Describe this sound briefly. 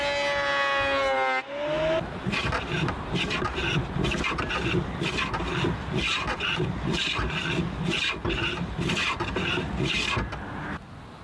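Portable benchtop thickness planer running with a steady high whine as it cuts a rough pine post with nicked, worn blades.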